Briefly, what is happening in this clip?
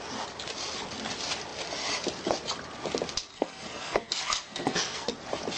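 Dogs licking their emptied plastic food bowls, with irregular clatters and knocks as the bowls are nosed and slide across a hard floor.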